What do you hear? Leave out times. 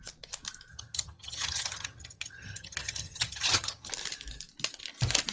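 Foil wrapper of a Panini Select soccer card pack being torn open and crinkled by hand.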